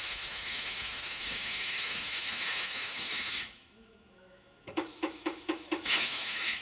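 Compressed air hissing in a long blast on a tire changer, stopping about three and a half seconds in; after a pause comes a quick run of about six clicks, then a second, shorter blast of air near the end.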